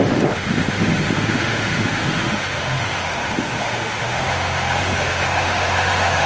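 Engine of a 4x4 off-road vehicle running steadily at low revs, a steady low drone that grows a little louder toward the end.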